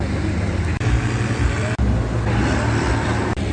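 Farm tractor diesel engines running, a steady low drone that breaks off abruptly several times.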